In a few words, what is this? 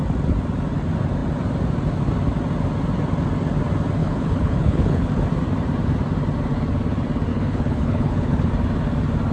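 truck engine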